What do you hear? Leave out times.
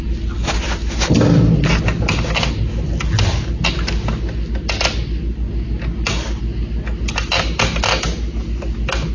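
Irregular small clicks and taps from a nail polish bottle and brush being handled while toenails are painted, over a steady low hum.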